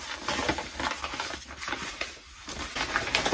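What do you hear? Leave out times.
Someone rummaging for and picking up small hard objects by hand, the clay phone models: a busy stream of small clicks, taps and rustling.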